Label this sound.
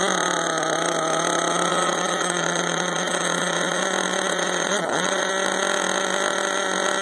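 RC truck engine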